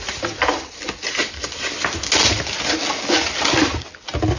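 Soft rustling and crinkling of packing paper and plastic as a gift is lifted out of a cardboard box, with one sharp, louder handling noise a little over two seconds in.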